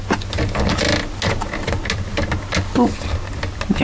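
Card stock being turned and slid about on a paper trimmer: light clicks and taps, with a brief scrape of paper about a second in.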